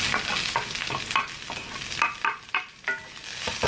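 Onions and freshly added minced garlic sizzling in hot oil in a skillet, with a series of sharp knocks and scrapes as the garlic is pushed off a wooden cutting board and a wooden spatula stirs against the pan.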